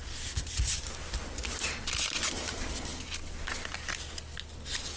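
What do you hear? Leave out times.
Paper, card and vellum being handled and shuffled across a cutting mat.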